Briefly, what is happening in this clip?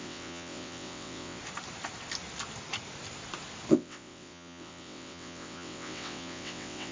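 European badger chewing and snuffling at a pile of chips: a stream of irregular small clicks and smacks from its jaws.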